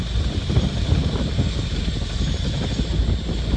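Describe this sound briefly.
CH-47 Chinook tandem-rotor helicopter hovering, its rotors and engines running loud and steady.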